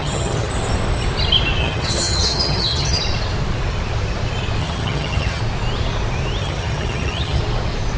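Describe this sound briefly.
Countryside nature ambience: several birds chirping and calling on and off over a steady background noise.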